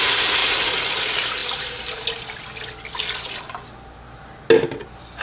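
Fish stock poured in a steady stream from a pitcher into a pot of sautéed onion and fennel, the splashing pour fading gradually over about four seconds. A single sharp knock sounds near the end.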